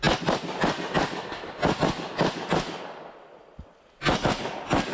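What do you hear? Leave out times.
Strings of fast semi-automatic rifle shots fired close to the microphone, five to seven shots in quick succession per string, in five strings with short pauses between them.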